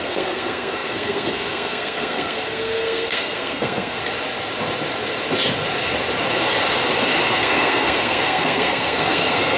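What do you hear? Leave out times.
JR East 205 series electric train running: steady rumble and hum of wheels and motors, slowly getting louder.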